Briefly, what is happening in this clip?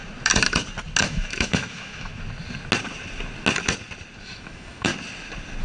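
Fireworks display at the firing line: aerial shells launching from hand-lit mortar racks and bursting.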